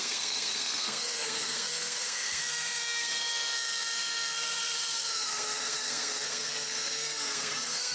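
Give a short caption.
Electric power tool motor running steadily with a high whine.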